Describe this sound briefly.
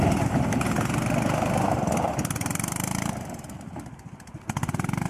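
Small engines of six- and eight-wheeled amphibious ATVs running and revving as they drive.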